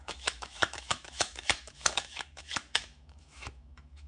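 A deck of fortune-telling cards being shuffled by hand: a quick run of sharp little card snaps and slaps, thinning out and fading near the end.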